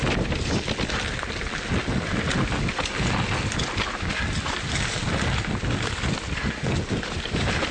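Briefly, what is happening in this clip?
Mountain bike riding fast down a leaf-covered forest dirt trail: tyres rolling over dirt and leaves, with short knocks and rattles from the bike over bumps.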